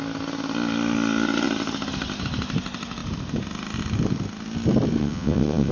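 Small child-sized dirt bike engine running, its pitch rising as the throttle opens about half a second in, then holding steady. A few irregular low thumps near the end.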